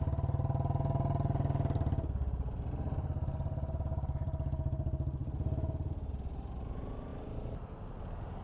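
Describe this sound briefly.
Bajaj Pulsar RS200 motorcycle being ridden at speed, with a steady rumble of engine and wind on the rider's camera.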